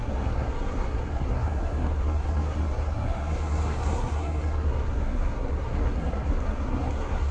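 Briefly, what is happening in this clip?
Volvo FH12 truck's diesel engine running steadily at road speed, heard from inside the cab as a constant low drone with road noise.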